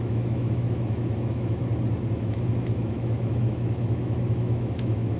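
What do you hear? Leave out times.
Vehicle engine idling steadily, a low even hum, with a few faint clicks over it.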